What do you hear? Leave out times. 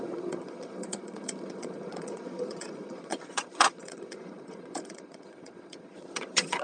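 Scattered small metallic clicks and taps of ceiling fan blade screws and the blade's metal mount being worked loose by hand.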